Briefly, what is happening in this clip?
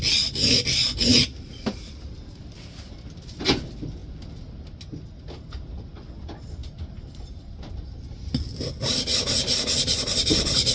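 Steel plane iron being rubbed back and forth on a coarse Norton sharpening stone, a fast, even run of gritty scraping strokes as a cambered scrub plane bevel is honed. The strokes come in three runs.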